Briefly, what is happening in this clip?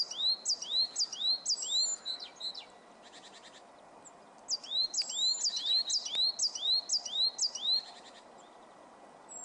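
Coal tit singing.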